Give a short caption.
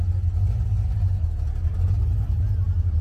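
Classic muscle car's engine running at low speed as the car rolls slowly past, a deep, evenly pulsing exhaust rumble with no revving.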